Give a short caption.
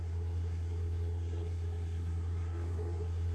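Tractor engine idling steadily, a constant low hum with no change in speed.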